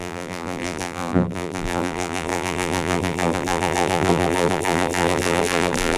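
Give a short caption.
Hacksaw blade sawing through PVC pipe by hand, in quick, even back-and-forth strokes.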